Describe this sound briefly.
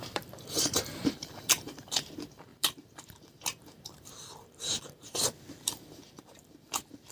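A person chewing food with loud, irregular crunches and wet mouth clicks and smacks throughout.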